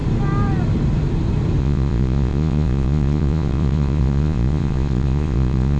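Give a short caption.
Steady cabin roar of a Boeing 777-300ER in flight, heard from a window seat over the wing: the GE90 engine and the rush of air.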